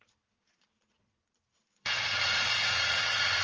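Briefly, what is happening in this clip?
Milling machine spindle turning an end mill that side-cuts a rusty steel block held in a vise.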